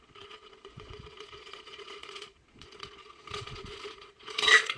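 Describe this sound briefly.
Cocktail strained from a stainless steel shaker tin into a coupe glass: a thin stream of liquid pouring into the glass in two stretches.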